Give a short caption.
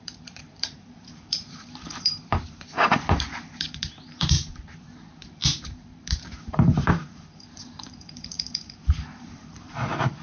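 Small steel gearbox parts of a 125 pit bike being handled: irregular clicks, taps and short scrapes of metal on metal as a gear and clip are worked on the gearbox shaft with a small pick tool.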